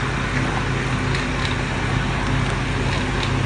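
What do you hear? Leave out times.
Small electric desk fan running steadily with a low hum and a rush of air, blowing over boiled soybeans to dry and cool them. Faint scattered clicks of a plastic spatula stirring the beans in a plastic colander.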